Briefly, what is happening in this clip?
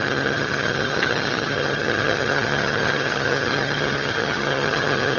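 Honda VFR800's V4 engine running at a steady cruising speed, one even note with wind and road noise, heard from a helmet-mounted camera.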